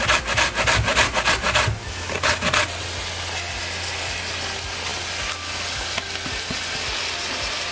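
Grated sweet potato being stirred into onions and garlic frying in oil: a utensil scrapes and taps against the pan about five times a second for roughly three seconds, then the pan settles into a steady sizzle.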